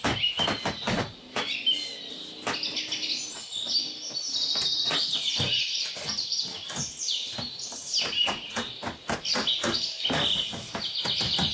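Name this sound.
birds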